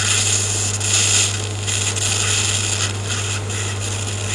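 EWM Tetrix microplasma welding arc burning on the ends of electrical wire as a filler rod is fed in: an uneven hiss with faint crackles over a steady low hum.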